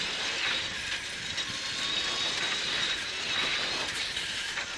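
Cabin noise of a cross-country rally car running fast over a rough dirt track: a steady drive noise with a thin high whine, and scattered rattles and knocks from the car over the bumps.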